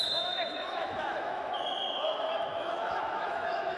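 Wrestling shoes squeaking on the mat as the wrestlers push and shift their feet: two short high squeaks, one right at the start and a slightly lower one about two seconds in.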